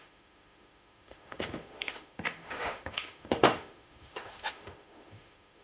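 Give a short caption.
Rotary cutter slicing through cotton fabric along an acrylic ruler on a cutting mat.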